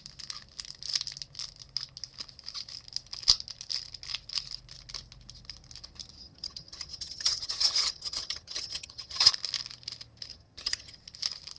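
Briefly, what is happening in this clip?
Foil trading-card pack wrapper crinkling and tearing as it is handled and ripped open by hand.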